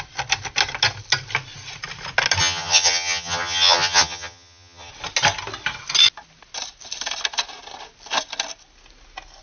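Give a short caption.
Tinplate toy parts clinking and clicking as they are handled and taken apart, in scattered clusters of sharp metal clicks and knocks with quieter gaps between.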